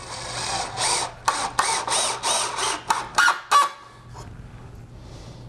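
Cordless drill driving a wood screw into a cedar 2x4 ledger board without a pilot hole, running in pulses for about four seconds, then stopping.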